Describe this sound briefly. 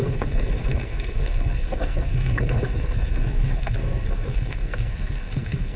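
Muffled underwater noise picked up by a diver's camera.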